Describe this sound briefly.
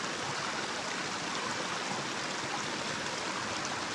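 Small, shallow natural stream running over a little cascade: a steady, even rush of flowing water.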